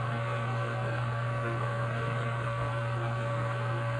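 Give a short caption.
Steady electrical hum with a few constant whining tones over an even hiss, unchanging throughout.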